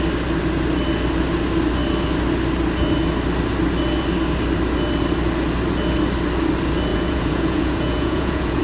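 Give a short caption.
VW Golf TDI's four-cylinder turbo-diesel idling steadily just after a cold start.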